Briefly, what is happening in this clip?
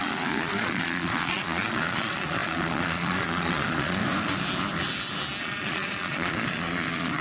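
A field of motocross dirt bikes revving hard together.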